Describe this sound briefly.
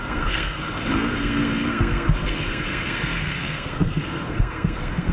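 Sport quad (ATV) engine under hard acceleration, heard close up from the rider's helmet, its pitch repeatedly climbing and dropping with gear changes and throttle lifts, over a steady rush of wind and track noise.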